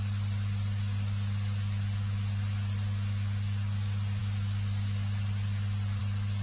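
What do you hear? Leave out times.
Steady low electrical hum, unbroken and unchanging, with a faint thin high whine above it.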